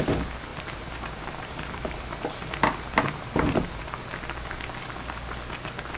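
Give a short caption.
Pot of beef tripe hot pot bubbling at a steady boil, with a few light knocks and clicks as a bottle and a juice carton are handled and set down on the table.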